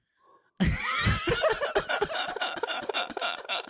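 Hearty laughter, a rapid run of laugh bursts that breaks out about a second in.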